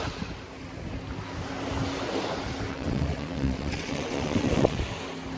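Small waves lapping and washing onto a sandy shore, with wind buffeting the microphone. A faint steady hum sits in the background from about a second in.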